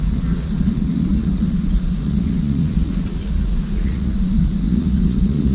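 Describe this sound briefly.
A steady, high-pitched chorus of insects, unbroken throughout, with a low rumble underneath.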